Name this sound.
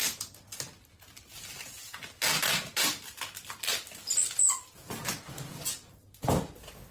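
packing tape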